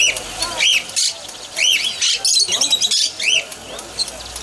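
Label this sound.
parrot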